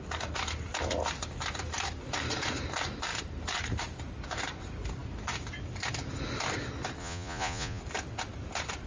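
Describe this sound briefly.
Stickerless 3x3 speed cube being turned by hand: faint plastic clicks in quick, irregular runs as the layers are twisted.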